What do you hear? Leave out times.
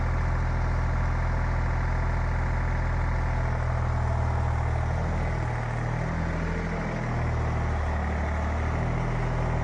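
Eicher three-cylinder air-cooled diesel engine driving a generator, running steadily.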